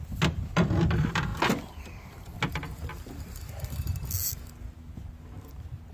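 Fishing reel and rod being worked against a hooked flathead catfish: a run of sharp mechanical clicks and knocks, thickest in the first two seconds, over a steady low rumble.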